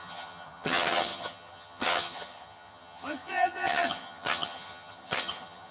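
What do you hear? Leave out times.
Shotgun shots fired at a wood pigeon in flight.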